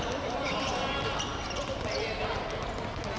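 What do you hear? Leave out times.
Players' shouts and calls carrying across an outdoor hard-surface football pitch, with occasional thuds of the ball on the court.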